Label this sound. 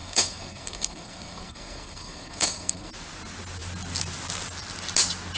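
lighter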